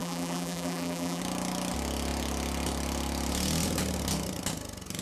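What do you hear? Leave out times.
Single-cylinder Briggs & Stratton small engine, with its stock cylinder head refitted, running steadily and changing speed a few times.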